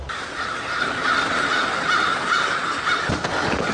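Crows cawing, a dense chorus of calls that starts a moment in, with a few short knocks near the end.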